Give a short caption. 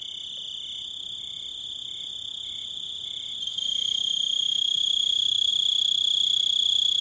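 Steady, high-pitched, cricket-like insect trill without a break.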